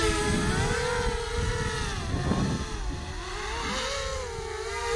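Eachine V-Tail FPV racing quadcopter in flight, its four EMAX RS2205 2300kv brushless motors and props screaming with a high whine whose pitch wavers up and down as the throttle changes.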